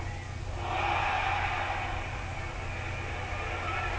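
Arena crowd reacting from a television broadcast: a swell of crowd noise that rises about a second in and fades, over a steady low hum.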